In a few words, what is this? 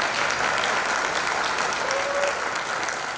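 audience applause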